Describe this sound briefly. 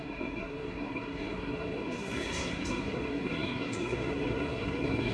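Metro train running through the station.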